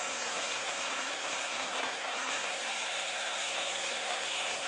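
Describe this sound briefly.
Vacuum cleaner running steadily, a loud rushing noise with a high whine.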